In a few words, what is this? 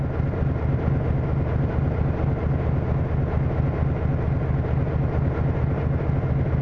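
diesel locomotive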